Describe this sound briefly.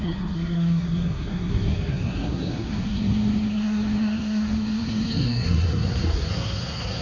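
Soko G-2 Galeb's Rolls-Royce Viper turbojet spooling up on engine start, a whine that climbs slowly and steadily in pitch as it gets louder.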